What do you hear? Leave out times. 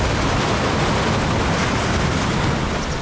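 Sea surf: waves breaking and washing up the shore, the rushing wash swelling louder and easing off in turn.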